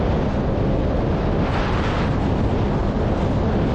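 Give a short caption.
Wind buffeting the microphone over the steady drone of a motorboat running at speed and the rush of water against its hull.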